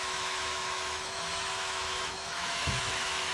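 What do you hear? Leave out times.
Pressure washer feeding an undercarriage multi-jet sprayer.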